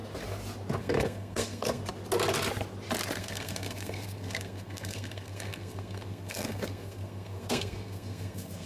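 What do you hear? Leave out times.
Irregular clicks, taps and knocks of objects being handled in a kitchen.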